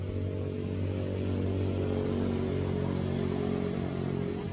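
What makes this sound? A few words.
vehicle engine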